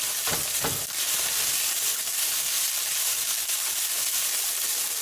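Browned ground beef sizzling in a nonstick skillet as a spatula stirs it, a steady high sizzle broken by irregular scraping strokes of the spatula against the pan.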